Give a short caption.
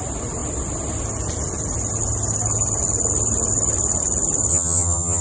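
A cricket singing a continuous, high-pitched trill by rubbing its raised forewings together.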